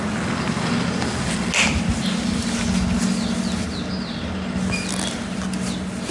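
A single sharp click about one and a half seconds in, over a steady low hum, with a few faint high chirps later on.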